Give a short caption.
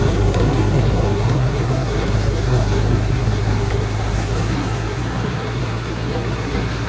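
Engine of a small stand-on tracked loader running steadily as it carries a tree with its root ball across a lawn.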